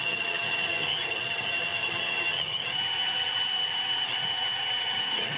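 Cordless drill running steadily under load, boring a twist bit down through a thick wooden board. Its whine sags briefly a few times as the bit bites.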